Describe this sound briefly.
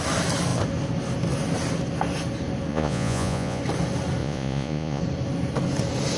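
Cardboard-and-plastic collectible boxes being handled and set down on a table.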